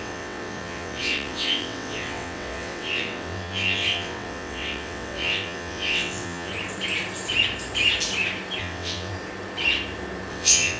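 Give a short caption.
Birds chirping: a steady run of short, high chirps.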